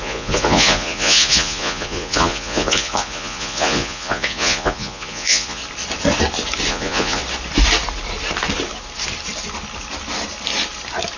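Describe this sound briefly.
Panting breaths, with scattered sharp metallic clicks from the staple remover and cutters working at steel skin staples.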